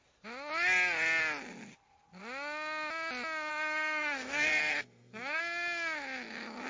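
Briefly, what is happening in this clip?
Domestic cats fighting.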